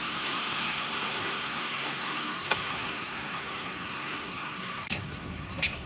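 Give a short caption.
A steel pot of milk and rice-washing water heating to a boil on a gas burner: a steady hiss and bubbling, with a few scattered knocks.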